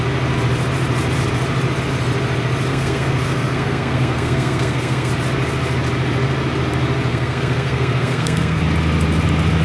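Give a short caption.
John Deere 6810 tractor's diesel engine running steadily under load while it drives a disc mower through grass, heard from inside the cab.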